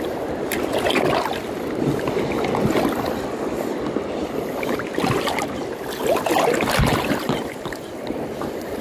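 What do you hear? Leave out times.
Shallow sea water washing and splashing at a reef shore, with wind on the microphone and a few sudden sharp knocks.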